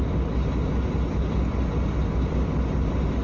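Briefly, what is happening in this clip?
Truck engine running at working speed to drive the hydraulic pump of a Palfinger PK 18002 EH loader crane as the boom unfolds and lifts.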